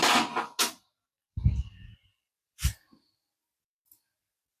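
A few short handling noises on a workbench: a loud rustling clatter in the first second, a softer shuffle, then a single knock about three seconds in, as multimeter probes and an oven heating element are put down.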